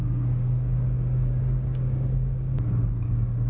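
A car's steady low engine and road drone, heard from inside the cabin while driving at a constant speed, with two faint clicks about one and a half and two and a half seconds in.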